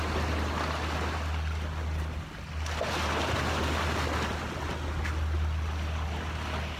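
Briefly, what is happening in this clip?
Sea surf washing onto a sandy beach, rising and falling in a few swells, with a steady low rumble underneath.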